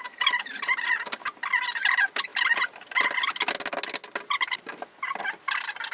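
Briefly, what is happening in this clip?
Fast-forwarded sound of a wooden railing being assembled: squeaky, chipmunk-like chatter and quick clicks and knocks of wood.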